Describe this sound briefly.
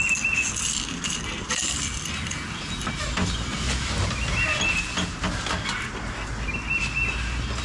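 Small sharp clicks and jangles of fishing tackle being handled, from a catfish rig fitted with a Madcat rattle.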